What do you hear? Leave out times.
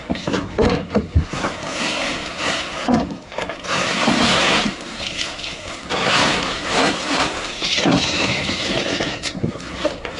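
Hard household objects being shifted and knocked about, with rustling: irregular clatter and sharp knocks throughout, as things are moved aside.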